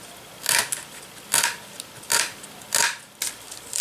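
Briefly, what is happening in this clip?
Miniature cleaver chopping leafy greens on a small glass cutting board.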